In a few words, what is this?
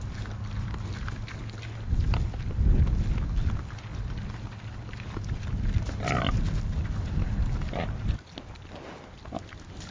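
pig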